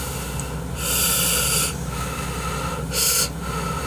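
A person's heavy breaths at the microphone while eating: a long, airy exhale about a second in, then a shorter, louder one just after three seconds.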